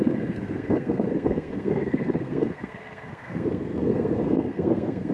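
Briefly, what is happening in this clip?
Gusty wind buffeting the microphone, swelling and easing, with a faint steady high whine underneath.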